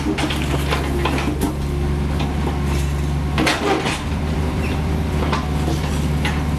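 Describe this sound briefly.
CAT 304E CR mini excavator's diesel engine running steadily under hydraulic load, with irregular sharp clunks and knocks as its steel bucket strikes and shifts broken concrete slabs.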